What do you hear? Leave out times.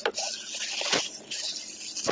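Clear plastic bag rustling and crinkling as it is handled.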